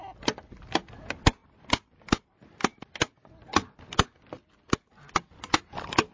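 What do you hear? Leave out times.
Hand-squeezed manual staple gun driving staples through plastic sheeting and mesh into a wooden frame.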